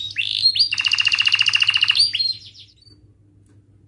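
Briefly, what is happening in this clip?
Domestic canary singing loudly: fast rolled trills and rapid chirping phrases repeated over and over.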